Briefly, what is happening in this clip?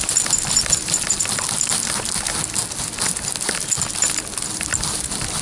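Irregular small clicks and rustling from a beagle walking on pavement with an action camera strapped to her harness. The mount knocks against the harness and her paws tap the ground.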